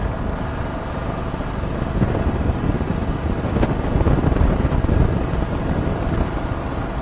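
Engine of a moving vehicle running steadily, with wind rumbling on the microphone.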